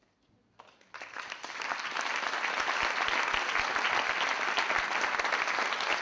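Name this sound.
audience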